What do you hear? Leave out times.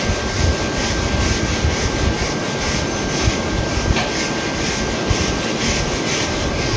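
Handheld whiteboard eraser rubbing across a whiteboard, wiping off marker writing in quick, repeated back-and-forth strokes.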